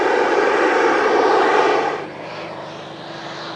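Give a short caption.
Large-scale radio-controlled VC10 model airliner's engines running as it flies past, the rushing noise building louder.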